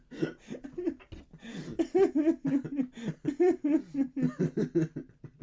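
A man laughing in a long run of deep chuckles, with a short pause about one and a half seconds in.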